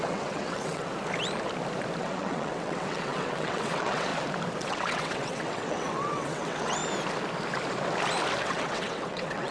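Steady rushing noise of running water, with a few faint, short, high chirping calls over it and a brief click right at the start.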